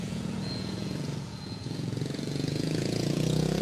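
A motorbike engine running close by, growing louder and rising in pitch toward the end as it passes.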